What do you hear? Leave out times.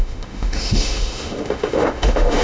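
Cardboard shipping case of shrink-wrapped trading-card hobby boxes being handled and unpacked: scraping and rustling of cardboard and plastic wrap, with irregular knocks as the boxes are slid out and set down in stacks.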